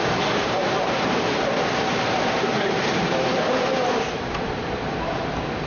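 Indistinct voices of a work crew over workshop background noise with a faint steady hum; the sound drops quieter about three and a half seconds in.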